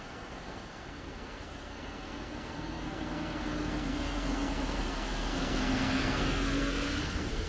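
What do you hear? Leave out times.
A motor vehicle approaches and passes.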